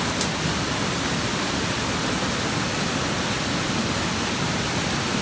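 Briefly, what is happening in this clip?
Steady rush of a mountain stream pouring over rocks, with a few faint clicks.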